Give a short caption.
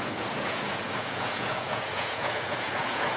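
Loaded coal cars of a freight train rolling past, a steady noise of steel wheels on the rails.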